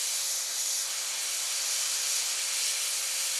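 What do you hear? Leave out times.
Handheld hot air rework gun blowing a steady hiss of hot air onto a circuit board, with a faint steady tone beneath, as it melts the solder holding a corroded USB-style connector.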